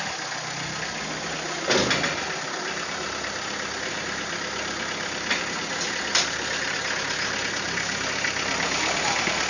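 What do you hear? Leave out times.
Kubota B3030 compact tractor's three-cylinder diesel engine running steadily as the tractor comes down steel ramps off a dump trailer.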